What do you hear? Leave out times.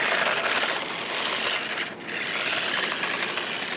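New Bright radio-controlled toy Corvette Z06 driving over rough asphalt.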